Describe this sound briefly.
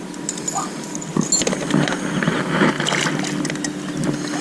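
Small clicks and knocks of hands and gear against a plastic kayak hull.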